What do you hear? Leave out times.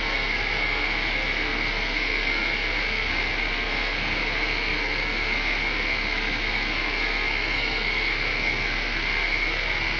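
Cummins ISX15 inline-six diesel engine running steadily on a test stand, with a constant high whine, like a turbocharger, riding over the engine noise.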